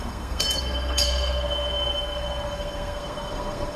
Berlin, Gardens of the World, Korean Garden - gate bell
a small bell/wind chime ringing at one of the gates in Korean Garden